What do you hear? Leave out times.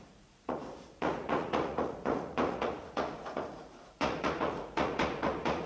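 Chalk writing on a blackboard: quick taps and scrapes as each letter is stroked on. Two single strokes come first.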